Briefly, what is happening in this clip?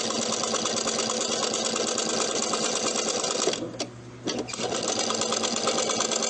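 Singer sewing machine running at speed, stitching a zipper in with a fast, even needle rattle.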